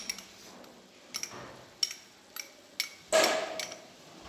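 A metal spoon tapping and clinking against a small glass bowl and the pot while red chilli powder is spooned in: about seven sharp, irregular taps, with one louder, longer clatter a little past three seconds in.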